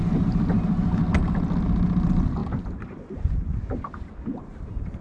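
A motor running with a steady low hum stops about halfway through. After it, water slaps and knocks against the hull of a small open boat.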